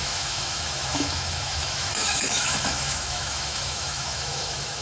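Oil frying steadily in a stainless steel kadai as fried poha-and-potato fingers are lifted out with a slotted spoon. About two seconds in there is a sudden loud burst that dies away within about half a second.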